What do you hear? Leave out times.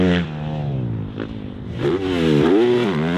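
A Honda CRF motocross bike's single-cylinder four-stroke engine being ridden hard, revving up and dropping off again and again as the throttle opens and closes.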